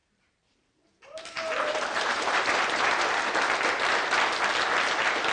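A group of a few dozen people applauding, the clapping starting about half a second in, swelling quickly and then holding steady before cutting off suddenly.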